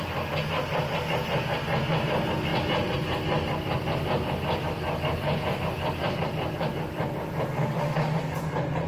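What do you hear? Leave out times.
Meissner 130 industrial meat grinder running: a steady electric-motor hum with a dense, even rattle from the drive.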